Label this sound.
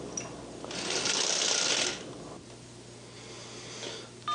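telephone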